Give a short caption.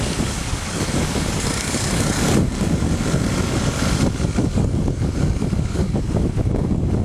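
Motorcycle riding on the road: wind buffeting the action camera's microphone as a low rumble, over the running engine of a Rusi SSV200.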